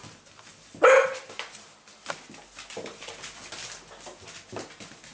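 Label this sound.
puppy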